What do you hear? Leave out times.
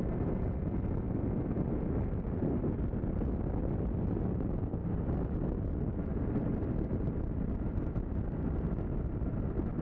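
Heavy wind buffeting on the microphone of a motorcycle's camera at highway speed, with the motorcycle's engine running steadily underneath.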